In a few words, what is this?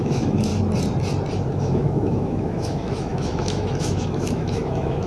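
spray bottle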